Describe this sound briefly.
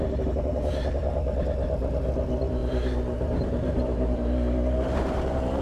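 Kawasaki Z900RS inline-four engine heard from the rider's seat while riding in traffic.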